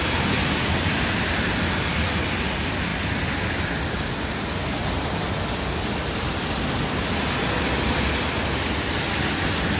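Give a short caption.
Heavy rain falling steadily, a continuous hiss.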